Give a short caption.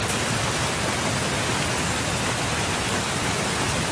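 Steady rain falling on leaves: an even hiss with scattered ticks of single drops.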